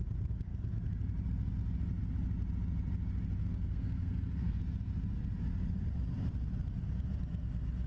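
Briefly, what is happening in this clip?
2020 Harley-Davidson Road King Special's Milwaukee-Eight 114 V-twin running steadily at low road speed, heard from the rider's seat as a continuous low rumble.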